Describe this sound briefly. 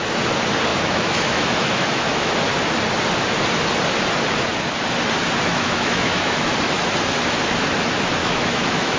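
A steady, even hiss of noise that holds at one level throughout.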